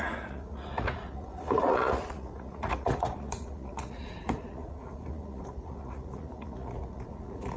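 Small clicks and scrapes of a plastic visor clip and screw being handled against a football helmet's facemask as a screwdriver is brought to the screw. A short, louder rustle comes about two seconds in, with a few more light clicks after it.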